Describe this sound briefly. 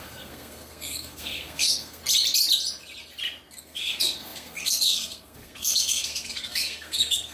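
A group of lovebirds chattering.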